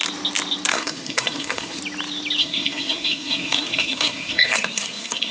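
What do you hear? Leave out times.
Birds chirping.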